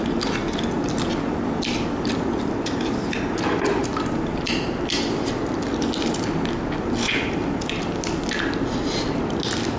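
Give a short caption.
Close-up eating sounds from a shrimp seafood boil: wet chewing, lip smacks and sucking on sauce-coated shrimp and fingers, heard as many sharp irregular clicks.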